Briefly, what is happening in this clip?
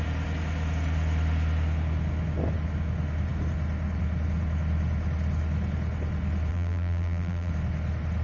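Narrowboat's diesel engine running steadily under way, a constant low thrum with steady overtones.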